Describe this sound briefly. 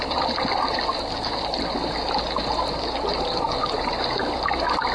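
Aquarium water trickling and bubbling, with scattered small clicks and splashy bursts over a steady hiss.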